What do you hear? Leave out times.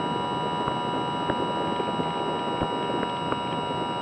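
Electric motor and propeller of an Easy Star 2 RC plane, recorded on board, running with a steady whine over rushing air.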